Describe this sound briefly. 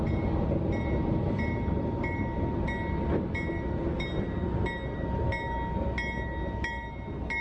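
Diesel switcher locomotive moving slowly with a train in tow, a steady low rumble of engine and wheels on the rails.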